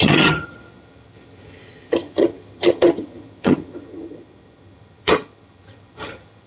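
Sharp clicks and knocks of hand-worked metal parts on a Super 7 hobby lathe, with the machine stopped: one louder knock just after the start, then about seven lighter clicks spread through the rest.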